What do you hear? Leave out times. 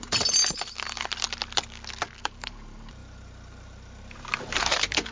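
A car's engine running with a low steady rumble while its tyre rolls over and crushes small objects.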